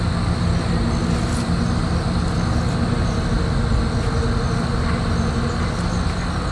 This recording was performed on the traditional lands of the Anishinaabe and Haudenosaunee people.
Recorded on iPhone.
I sat on the grass on Lake Ontario and laid my phone there too. I heard the sound of crickets, the sound of waves. I think there was some sort of foghorn or siren in the distance, probably from the other side of the lake. I walk along this park quite a bit, but I usually tune out with earphones as I walk. There are many people who run or bike along the path as well. It was refreshing to take the earphones out and hear what I have been surrounded by.